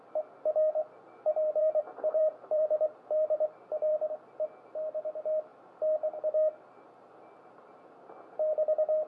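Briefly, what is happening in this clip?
Morse code (CW) signal received off the air on the 20-metre amateur band: a steady mid-pitched tone keyed in dots and dashes over a hiss of band noise.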